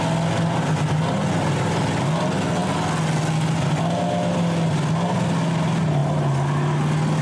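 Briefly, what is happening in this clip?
Monster truck engines running under load as one lifted truck tows a stuck pickup out of a mud hole, the engine note rising and falling a few times as they rev.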